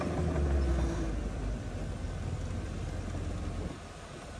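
Heavy earthmoving machine's diesel engine running, loudest at first and easing off after about a second, then dropping a little more near the end.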